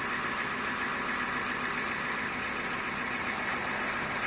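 Fire truck engine idling steadily, heard from inside the cab.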